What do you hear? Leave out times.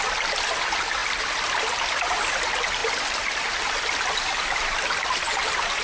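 Steady running water like a stream, an even rushing flow that does not change.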